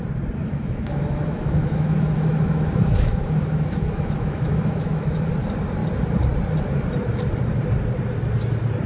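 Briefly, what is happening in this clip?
Car engine and tyre road noise heard from inside the cabin while driving at a steady speed: a steady low rumble and hum, with a few brief light ticks.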